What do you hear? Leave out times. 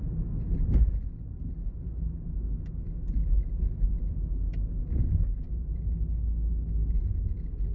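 Car driving, heard from inside the cabin: a steady low engine-and-tyre rumble on a wet road.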